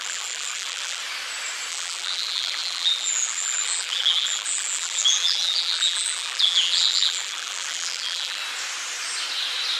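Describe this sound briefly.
Several birds chirping and trilling over a steady hiss, with short calls and quick trills coming thick and fast.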